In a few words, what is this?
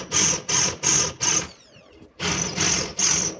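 power drill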